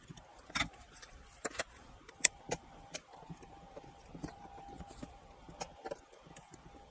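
Scattered small clicks and ticks from handling a circuit board, with a few sharper snips as flush cutters trim the leads of newly fitted capacitors; the sharpest is about two seconds in.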